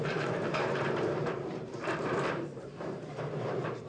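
Wooden chairs dragged, scraped and knocked over a tiled floor as many people move their seats at once, loudest in the first second and again about two seconds in.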